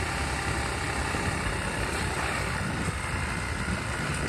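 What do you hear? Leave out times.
Small motorcycle engine running steadily while riding along, with wind rumbling on the microphone.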